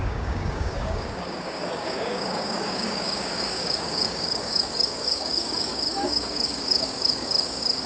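Crickets chirping in a steady, fast pulsing trill, with faint distant voices beneath. A low sea rumble fades out about a second in.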